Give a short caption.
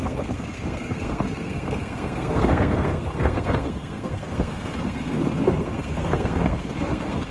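Heavy wind buffeting the microphone of a Vespa scooter on the move, in gusts that swell and fade, with the scooter's engine and road noise running underneath.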